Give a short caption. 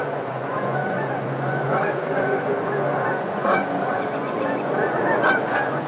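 A flock of geese honking, many calls overlapping throughout.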